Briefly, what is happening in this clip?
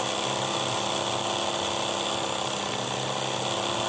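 Sewing machine running steadily at speed for free-hand embroidery, its needle stitching fill through fabric held in a hoop.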